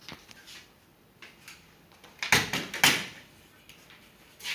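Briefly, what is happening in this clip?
Scattered plastic clicks and knocks as the intake grille and panel of a Daikin VRV ceiling cassette unit are unlatched and handled.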